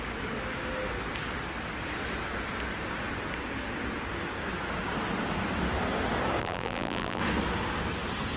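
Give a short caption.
City street traffic noise, steady.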